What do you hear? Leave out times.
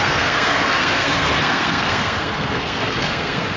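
Train rolling slowly through a station.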